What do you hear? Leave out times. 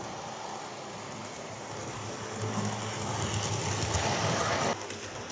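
Model diesel train running along the layout's track, its motor and wheels making a steady rumbling whirr that grows louder as it approaches.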